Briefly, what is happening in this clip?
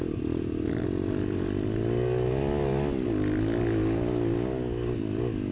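A 140cc YX single-cylinder four-stroke pit bike engine being ridden hard, its pitch rising and falling again and again with the throttle. Rattle and clatter come from the bike over the rough dirt trail.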